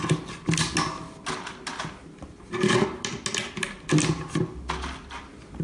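9mm P.A.K. blank cartridges being pressed by hand into the GSG StG44 blank-firing rifle's magazine: irregular metallic clicks and rattles, with a few louder snaps as rounds seat, about a second or more apart. The magazine is stiff to load without its loading aid.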